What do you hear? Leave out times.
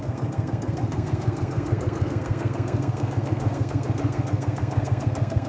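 Lanz Bulldog 3606's single-cylinder two-stroke engine running with a rapid, even beat while it drives a cable winch.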